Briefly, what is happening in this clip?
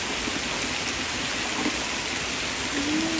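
Steady rain falling on the leaves of persimmon trees, an even hiss.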